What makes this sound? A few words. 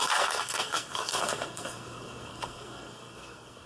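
booster pack wrapper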